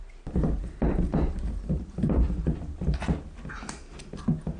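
Hands pressing and mashing butter pastry into a glass baking dish on a wooden bench, giving a run of irregular soft thuds and knocks as the dish shifts on the wood.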